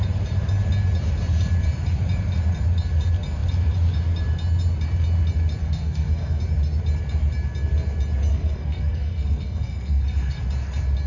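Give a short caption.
Freight train cars rolling past on the rails, a steady low rumble.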